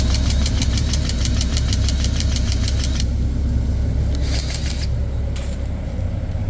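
Battery-powered grease gun pumping grease into the boom swing cylinder's rod-end fitting: a rapid, even ticking for about three seconds, then a shorter run about four seconds in. Under it, the steady drone of the John Deere 60G mini excavator's Yanmar diesel idling.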